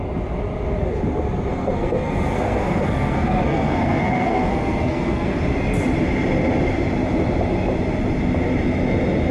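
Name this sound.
train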